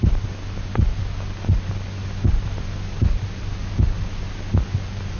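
Regular heartbeat-like thumps, one about every three-quarters of a second, over a steady low hum. They are heard as the revived dog's heart beating on its own once the artificial circulation machine is switched off.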